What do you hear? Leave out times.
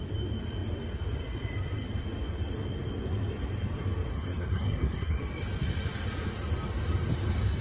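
Double-stack intermodal freight train rolling past: a steady low rumble of wheels on rail with a faint, high, thin wheel squeal from the curving track.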